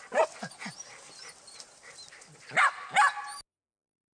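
Shetland sheepdogs barking in short, sharp, high yips: a quick run of barks, a lull with a few softer ones, then two loud barks before the sound cuts off suddenly.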